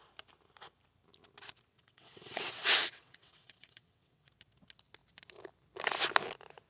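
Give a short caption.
Close rustling and handling noise with scattered small clicks, in irregular bursts of hiss.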